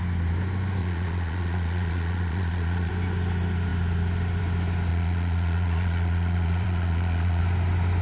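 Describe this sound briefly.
Heavy-equipment diesel engine running steadily at a constant speed.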